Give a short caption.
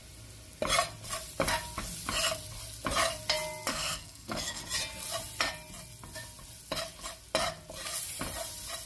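A metal spoon scraping and knocking around a pot as curry powder and garlic fry in oil.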